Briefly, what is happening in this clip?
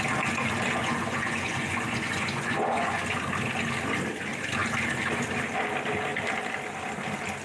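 Water running steadily, as from a tap, with a few short knocks along the way.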